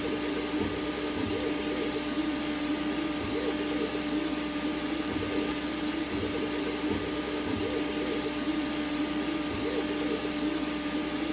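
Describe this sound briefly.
FLSun S1 Pro delta 3D printer running a fast PLA print. A steady fan hum sits under stepper motors whining in short wavering bursts as the print head moves, with soft low knocks now and then.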